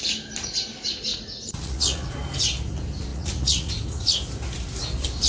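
Small birds chirping, short high calls repeated throughout, faint, over a low steady background rumble that starts about two seconds in.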